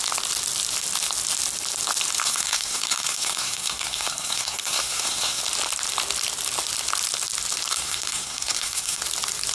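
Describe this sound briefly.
A brush in its packaging being handled: continuous crinkling and crackling of the wrapper, with many small crackles packed close together.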